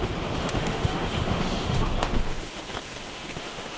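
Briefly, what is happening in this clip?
Spicy stew boiling in a large wok over a wood fire, a steady bubbling hiss.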